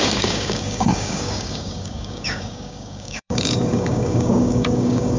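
Rustling and a couple of short knocks from a handheld camera being moved about. After a sudden cut about two-thirds through, a faint steady hum with a few short high chirps.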